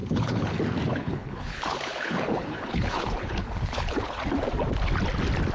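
River water rushing and splashing around a paddled boat on a whitewater descent, with many short irregular splashes and wind rumbling on the microphone.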